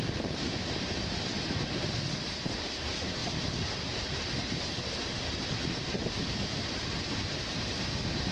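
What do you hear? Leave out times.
Freight train of tank cars rolling past at speed: a steady, loud rolling rumble of steel wheels on the rails.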